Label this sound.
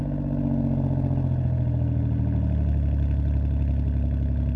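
car engine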